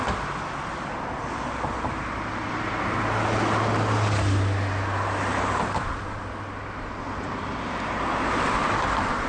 Pancevacki most, Belgrade - Pancevacki most (Pancevo bridge)